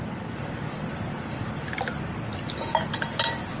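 Cooled lye solution poured from a stainless steel pitcher down a spatula into a plastic jug of soap oils: a soft, steady pouring sound, with a few light clicks in the second half.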